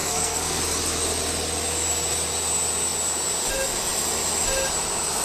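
Turbine engines of model jet aircraft and a supercar's engine running steadily at a start line, giving a steady loud rush with a high-pitched whine and a low hum. In the second half, short countdown beeps sound about a second apart, counting down to the start of the race.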